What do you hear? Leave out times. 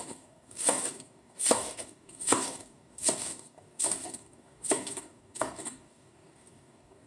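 Knife chopping through a bunch of lettuce.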